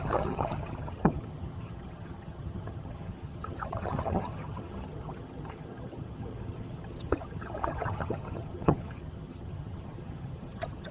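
Canoe paddle strokes: the paddle swishing and splashing through calm water about every four seconds, with a few sharp knocks in between.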